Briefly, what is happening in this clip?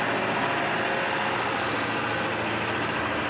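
Ford 7.3L Power Stroke V8 turbo-diesel idling steadily on its first run after new injectors were fitted. It has not yet smoothed out while air is still being worked out of the system.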